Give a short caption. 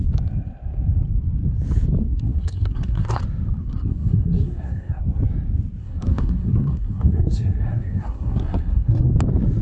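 Wind buffeting the microphone as a steady low rumble, over scattered clicks and rustles of gloved hands handling fishing line and lures.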